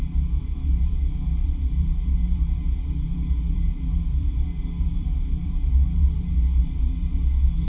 resonance inside a hollow steel gatepost in an isolated yark in telliskivi, tallinn
Tallinn, Estonia, 20 May 2010